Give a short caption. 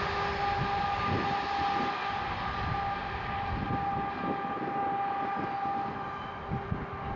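Long Canadian Pacific freight train rolling by at a distance.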